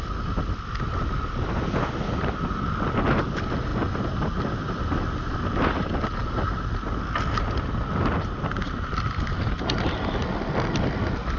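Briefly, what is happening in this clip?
Heavy wind buffeting the microphone during a fast downhill descent, with a steady high whine underneath.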